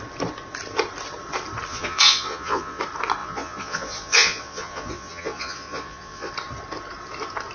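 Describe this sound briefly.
Close-miked eating of pounded yam fufu with slimy okra stew: soft chewing with about five sharp, wet mouth smacks spread through.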